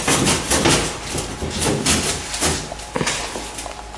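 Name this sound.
bread oven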